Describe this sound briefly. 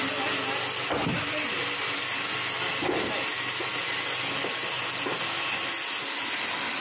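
Band saw running and cutting through a thick wooden block: a steady, hissing saw noise, with a few sharp clicks scattered through.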